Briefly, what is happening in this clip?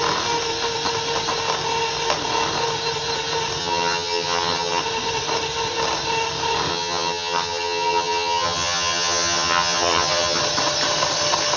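Handheld electric mixer beating ube cream frosting in a bowl. The motor spins up with a rising whine and runs steadily, with the beaters ticking against the bowl.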